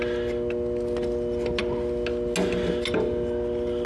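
Open-end wrench clicking against a 5/8 fuel line compression nut as it is turned by hand: a few sharp metallic clicks, the loudest about two and a half seconds in, over a steady hum.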